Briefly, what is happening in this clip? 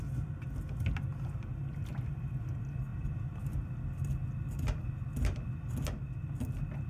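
A steady low mechanical hum with a few faint steady tones above it, and scattered sharp clicks and light knocks of hands handling the boar tongue and a paper towel on a stainless-steel counter.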